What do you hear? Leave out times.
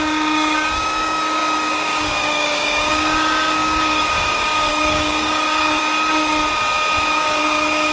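Fox Alien 65 mm trim router on a CNC machine running at high speed while milling a pocket in MDF: a steady high whine over cutting noise.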